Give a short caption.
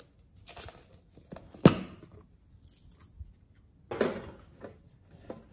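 A small tin box with a metal clasp being handled and opened.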